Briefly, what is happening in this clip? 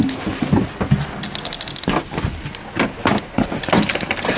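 Scattered knocks, bumps and rustles of a person clambering through a small boat cabin over a bunk with a hand-held camera.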